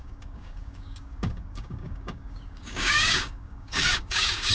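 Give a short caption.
Power drill running in several short bursts.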